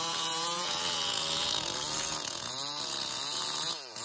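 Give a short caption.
Stihl MS440 two-stroke chainsaw running at high revs as it cuts through a felled ylang trunk, its pitch rising and falling as the chain bites into the wood.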